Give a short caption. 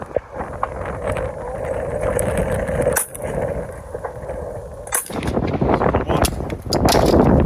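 Shotgun shots at clay targets, fired in two pairs.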